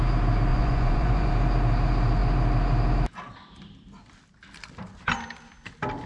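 Tractor diesel engine idling steadily close by, cutting off abruptly about three seconds in; then a few scattered metallic knocks and clanks.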